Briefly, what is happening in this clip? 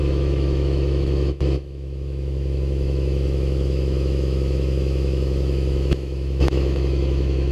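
Caterpillar diesel engine of a snowplow truck running steadily under load as the truck drives, a deep even drone with road and wind noise.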